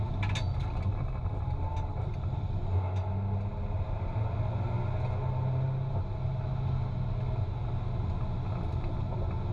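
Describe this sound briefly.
Turbocharged Toyota 2JZ inline-six in a Nissan Silvia S15 running steadily, heard from inside the cabin, with a few brief knocks.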